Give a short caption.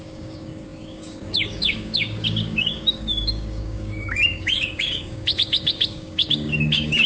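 Kutilang emas bulbul singing.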